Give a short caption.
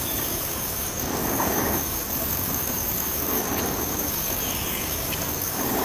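Outdoor wetland ambience: a steady high-pitched insect drone.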